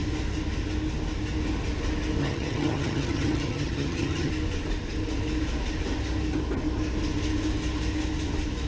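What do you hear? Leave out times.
Locomotive running at a steady speed along the track: a constant low rumble with a steady hum, and the wheels clicking over the rails.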